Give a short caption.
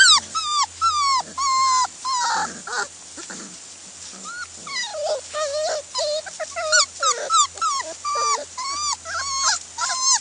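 Four-week-old Border Collie puppies whining and yipping: short, high, sliding cries that come in clusters with quiet stretches between.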